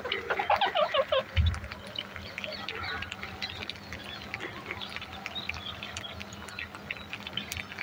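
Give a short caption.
Rose-ringed parakeets feeding on grain on concrete: faint, scattered clicking of beaks pecking and cracking seed, in denser runs now and then.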